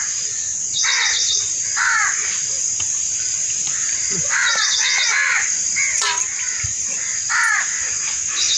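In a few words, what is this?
bird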